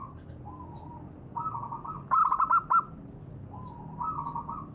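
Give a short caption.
Zebra dove (perkutut) cooing.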